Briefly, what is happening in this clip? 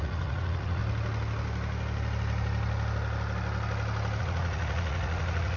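Universal 445-DT tractor's diesel engine running steadily with a low note as the tractor is driven about.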